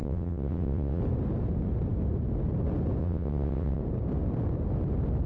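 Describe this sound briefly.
Loud, steady wind buffeting the microphone of a camera on a moving motorcycle, riding in strong wind, with the bike's running noise mixed underneath.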